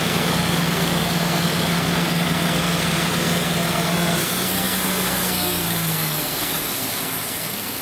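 Wood-Mizer LT35 band sawmill running under load, its blade cutting through a black walnut log. About halfway through, the note shifts and a high whine comes in, then the machine sound slowly fades near the end as the cut finishes.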